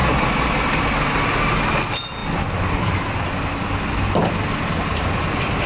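Steady background noise with one sharp metallic clink about one and a half seconds in, ringing briefly at a high pitch: a steel tool or bolt striking the steel wheel brackets being fitted to the crated machine.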